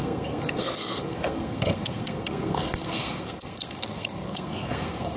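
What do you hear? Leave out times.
Handling noise from a phone held in the hand: rubbing and a few sharp knocks and clicks.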